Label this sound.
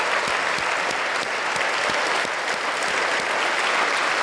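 applause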